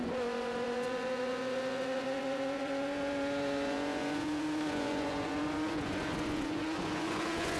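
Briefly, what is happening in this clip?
Racing motorcycle engine running at high revs, held in third gear through a long corner under open throttle.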